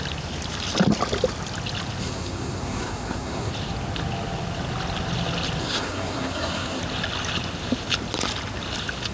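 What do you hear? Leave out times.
Muddy puddle water sloshing and splashing as a person in a padded snowsuit rolls and crawls through it, coming in spells, with several sharp clicks scattered through.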